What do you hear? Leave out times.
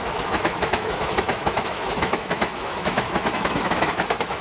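Express passenger train's coaches running past at speed, wheels clattering over rail joints in a fast, steady rhythm.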